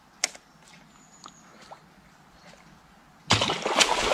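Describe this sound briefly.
A few faint clicks.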